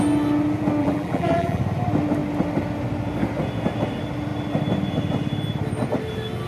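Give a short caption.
Trains and road traffic running together under continuous noise, with vehicle horns honking.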